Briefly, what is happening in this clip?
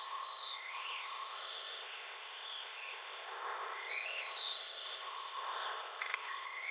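White-capped redstart (white-capped water redstart) calling.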